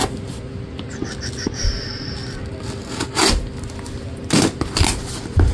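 Scissors working at a small cardboard shipping box, then a few short rips and scrapes as the cardboard is pulled open, the loudest in the second half.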